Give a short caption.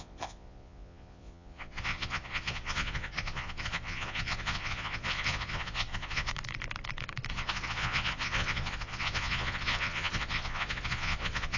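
Typing on a Zoom65 EE V2 mechanical keyboard: fast runs of keystrokes.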